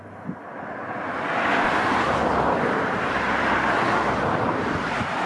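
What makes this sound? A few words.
vehicle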